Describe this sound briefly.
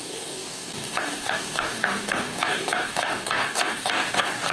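Chef's knife cutting onion on a bamboo cutting board: a few separate cuts.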